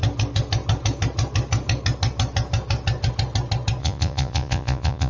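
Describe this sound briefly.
Royal Enfield Bullet 350 single-cylinder four-stroke engine idling steadily through a loud aftermarket 'heavy sound kit' silencer, an even, deep thump.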